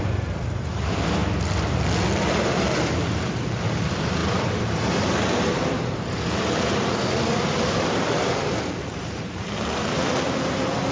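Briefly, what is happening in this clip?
Several demolition derby cars' engines running hard and revving up and down together, with tyres spinning on the dirt. The sound echoes around an indoor arena.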